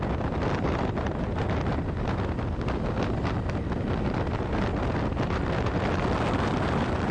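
Steady loud wind rush buffeting the microphone of a camera on a moving motorcycle, with the motorcycle's engine and road noise blended underneath.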